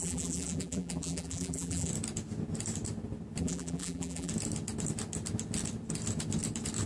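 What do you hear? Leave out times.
Rapid, irregular light clicking and ticking, like typing on a keyboard, over a faint low hum.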